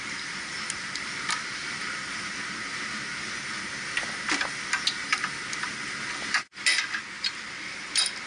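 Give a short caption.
Steady hiss of a hand-held gas torch flame.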